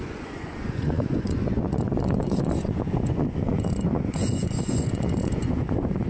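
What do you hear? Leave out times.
Spinning reel being worked during a surf-fishing fight, its mechanism giving a thin high whine that comes and goes, over heavy wind rumble on the microphone and breaking surf.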